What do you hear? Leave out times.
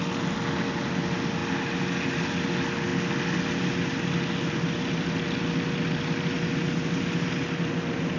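RANS Coyote ultralight's two-stroke Rotax engine and propeller running steadily, with a constant hiss and a faint steady hum.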